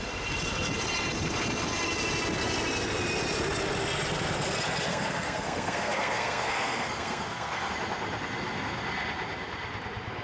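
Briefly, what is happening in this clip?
Boeing Chinook HC4 tandem-rotor helicopter flying past low.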